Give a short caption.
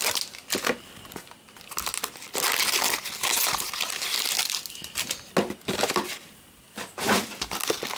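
Foil wrappers of Bowman Chrome trading-card packs being torn open and crinkled by hand, in repeated crackling bursts with short pauses between them.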